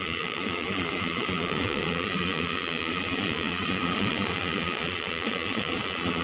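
Indian Railways express train's passenger coaches passing at speed: a loud, steady rushing rumble of wheels on rail and moving air.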